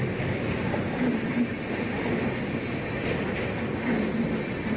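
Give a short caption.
Humsafar Express LHB coaches passing close by at speed: a continuous rumble of wheels on rail with repeated clacks as the bogies cross rail joints.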